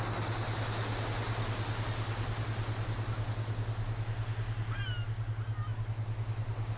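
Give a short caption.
Ocean waves washing in.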